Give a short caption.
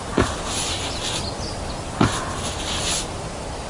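Finger-pressure (shiatsu) massage sounds close to the microphone.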